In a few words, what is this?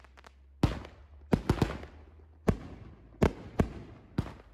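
fireworks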